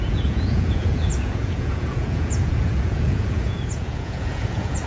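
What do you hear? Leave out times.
Outdoor ambience: a low, uneven rumble underneath.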